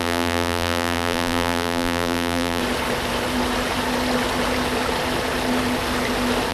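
Water of a cascading waterfall rushing steadily over rock ledges, an even unbroken hiss of falling and splashing water. A faint low steady tone runs underneath.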